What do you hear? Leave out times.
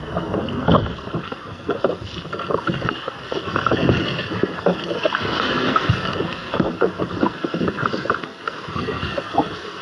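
Turbulent river water heard from underwater through a camera housing on a capsized kayak.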